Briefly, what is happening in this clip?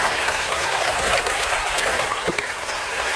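Small waterfall pouring over rock into a plunge pool.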